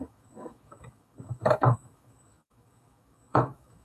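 A few sharp clicks and knocks of metal pliers being handled and clamped against a bench vise. Two come close together about two seconds in, and a single loud one comes near the end, with softer ticks between them.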